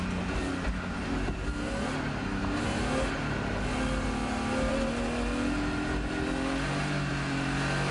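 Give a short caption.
BMW E36 race car's engine, heard from inside the cabin, accelerating hard and revving up and down repeatedly through the gears as it is driven at speed.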